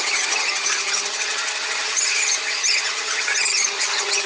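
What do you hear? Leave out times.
Shovels and hoes scraping and clinking through wet concrete.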